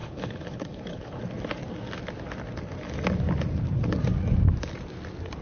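A lump of dry cement crumbling and crunching between two hands, with many small crackles as grit and powder break off and pour down. It turns into a heavier, lower crushing in the second half, loudest about four and a half seconds in.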